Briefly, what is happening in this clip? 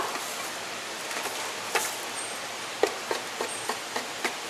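Chinese cleaver knocking on a wooden chopping board as it slices a glutinous rice sausage into rounds: a couple of single knocks.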